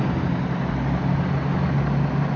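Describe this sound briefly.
Combine harvester and tractor engines running steadily: a loud, even low drone with a noisy mechanical layer over it.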